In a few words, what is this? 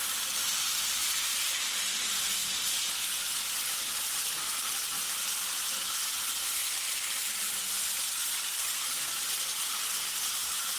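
toy train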